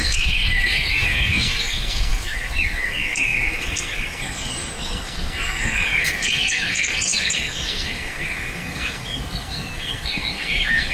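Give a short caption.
Many small birds chirping and twittering in dense, overlapping calls, over a low rumble that is heaviest through the first two-thirds.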